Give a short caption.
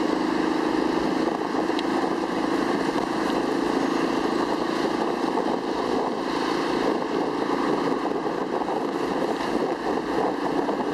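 Three-wheeled motorcycle's engine running steadily on the move, mixed with wind and road noise.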